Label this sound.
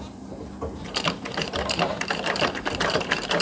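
sewing machine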